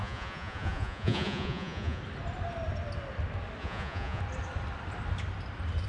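A single sharp hockey puck impact about a second in, over a steady low rumble on the ice rink, with a few faint clicks and scrapes around it.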